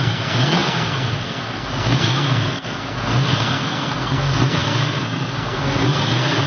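A 1967 Ford Mustang's 302 V8 running and being revved lightly over and over, its pitch rising and falling with each blip of the throttle.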